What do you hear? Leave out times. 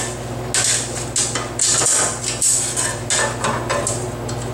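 Sheet-metal access panel of a Lockerbie Willie Wheel potter's wheel clanking and rattling against the steel frame as it is fitted back on by hand.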